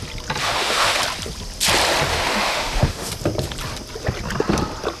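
Water swishing around a small plastic boat: two swishes about a second apart, the second louder, with light knocks on the hull.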